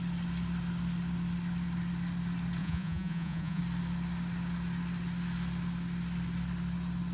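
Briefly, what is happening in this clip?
TAMCO S7000 combine harvester's Isuzu 6HK1 six-cylinder diesel running steadily under load while harvesting corn: a constant low drone.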